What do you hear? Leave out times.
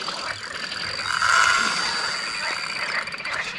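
Frogs croaking in a chorus of short repeated calls, with a steady high insect trill behind them.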